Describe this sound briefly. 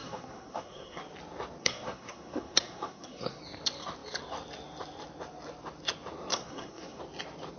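A person eating: chewing and biting, with frequent crisp crunches and a few louder ones spread through.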